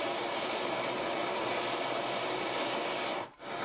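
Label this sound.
gas torch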